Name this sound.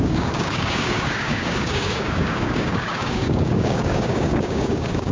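wind noise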